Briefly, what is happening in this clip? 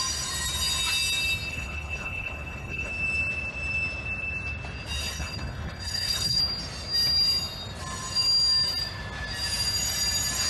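Covered hopper cars rolling slowly over rusty track, their wheels squealing in repeated high-pitched tones that come and go, over the low rumble of a GE B36-7 diesel locomotive shoving them.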